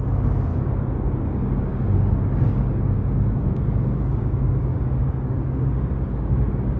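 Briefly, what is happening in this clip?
Steady low rumble of a vehicle engine running, with a few faint short high sounds on top.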